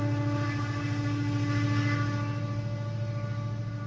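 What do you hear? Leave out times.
Diesel freight locomotives of a coal train moving away from a grade crossing, heard from inside a car: a steady droning hum that slowly fades.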